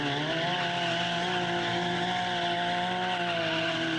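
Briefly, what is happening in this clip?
Sport motorcycle engine running and being revved, its pitch wavering up and down as the throttle is worked.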